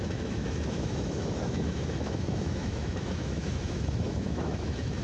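Freight train cars, mostly open-top hoppers, rolling past close by at a road crossing: a steady, even rumble of wheels on the rails.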